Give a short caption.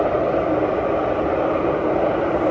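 Steady running noise inside a Downtown Line metro car, a rumble with a motor hum, heard from the cabin. It eases off over the last part as the train slows for a station.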